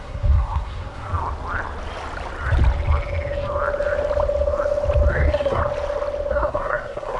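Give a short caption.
Frogs croaking in a chorus, many short calls overlapping one another.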